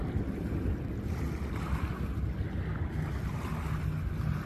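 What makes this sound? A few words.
wind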